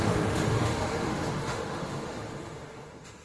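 Steady background noise of road traffic, fading out to near silence by the end.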